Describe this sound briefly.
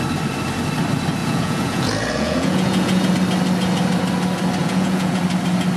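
Kubota DC-108X combine harvester running steadily as it cuts rice: a constant engine and machinery drone.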